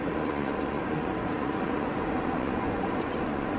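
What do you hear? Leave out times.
A steady mechanical hum with faint frying of egg-soaked bread in the pan.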